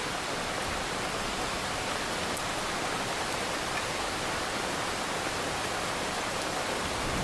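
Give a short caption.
Steady rain falling.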